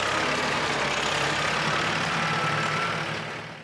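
Kubota loader tractor's diesel engine running steadily close by, fading out near the end.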